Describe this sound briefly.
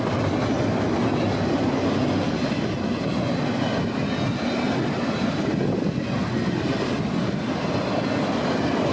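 Double-stack intermodal freight train's container well cars rolling past: a steady rumble and clatter of steel wheels on rail.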